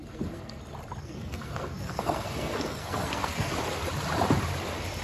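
Water lapping and splashing around a wooden canoe as it is poled in toward a muddy shore, its wash washing onto the bank, growing slowly louder as the boat comes closer. Wind rumbles on the microphone throughout.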